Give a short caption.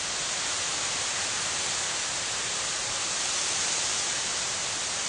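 Steady, even hiss of background noise, brightest in the upper range, with no distinct chewing or crunching clicks standing out.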